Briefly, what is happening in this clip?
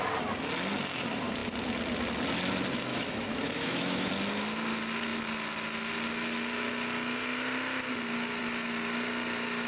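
2WD Chevy pulling truck's engine running hard under load on a pull.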